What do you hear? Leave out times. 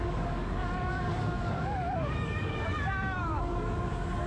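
Fairground spinning ride running at speed, heard from a rider's car: a loud steady rumble, with riders' high screams and whoops rising and falling over it.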